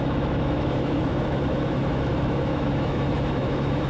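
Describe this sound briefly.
Flight Design CTSW microlight's Rotax 912 four-cylinder engine and propeller running steadily, heard from inside the cockpit, with no change in engine speed.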